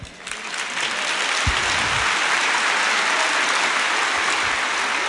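Audience applauding faintly, building up within the first second and then holding steady.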